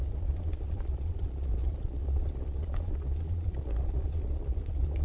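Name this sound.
rumble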